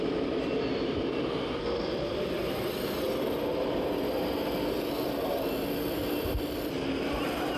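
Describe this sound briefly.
Hydraulic pump of a scale RC Liebherr 960 excavator whining steadily as the boom and bucket move, its pitch wavering as the load changes.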